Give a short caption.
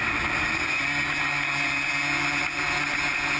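Snowmobile engine and belt-drive clutches heard from right beside the clutches.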